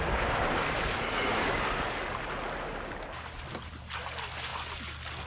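A person jumping off a boat into lake water: a sudden loud splash, then churning water that fades over the next two to three seconds.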